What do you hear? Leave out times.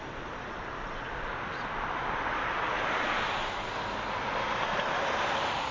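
Road traffic passing on a city street: several vehicles drive by one after another, each a swell of tyre and engine noise that rises and fades.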